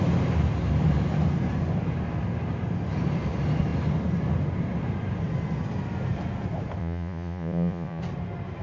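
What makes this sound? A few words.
bus engine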